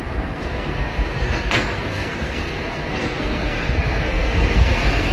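JLG 10RS electric scissor lift running as the platform rises: a steady low rumble, with one brief sharp click about one and a half seconds in.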